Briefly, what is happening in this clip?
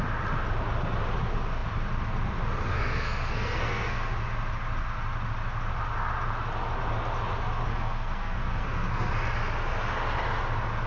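Scania R410 tractor unit's diesel engine idling steadily.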